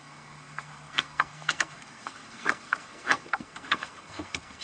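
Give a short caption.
Dogs' claws and footsteps clicking and tapping irregularly on a wooden plank deck.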